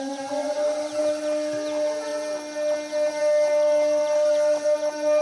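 A sustained drone: a few steady pitches held together without a break, like a held chord in a film score.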